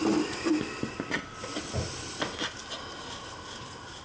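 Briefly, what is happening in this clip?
Handling noise from a clear plastic water filter housing and a copper pipe stub being fitted into its head.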